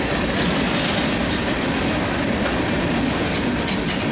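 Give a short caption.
CSX freight train rolling past close by.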